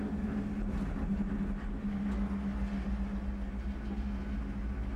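Cable-car gondola running along its haul cable, heard from inside the cabin: a steady low rumble with a constant hum.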